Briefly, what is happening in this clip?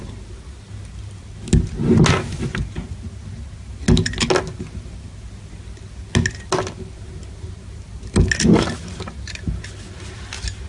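A snap-off utility knife blade cutting into a bar of soap.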